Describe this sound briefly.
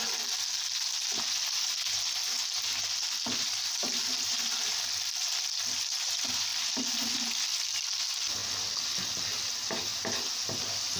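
Masala-coated okra sizzling and frying in hot oil in a nonstick wok.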